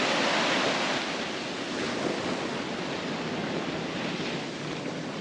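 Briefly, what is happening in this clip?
Ocean surf washing in over a sandy shore, a steady rushing noise that eases and swells as the waves break and run back.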